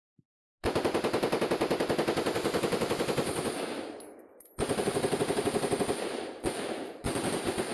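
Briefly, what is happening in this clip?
Automatic gunfire.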